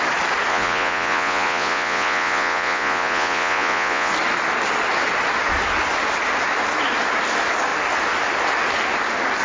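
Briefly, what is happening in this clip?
Audience applauding.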